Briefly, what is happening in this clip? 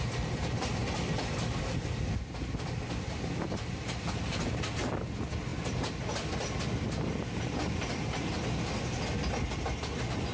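Passenger train heard from an open carriage window: a steady rumble with wheels clacking over rail joints, and the Class M6 diesel locomotive at the head working hard up a steep incline.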